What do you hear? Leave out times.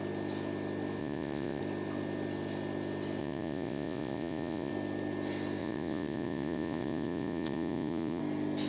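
Aquarium pump's steady electric hum, a low buzz of several tones with a faint high whine above it.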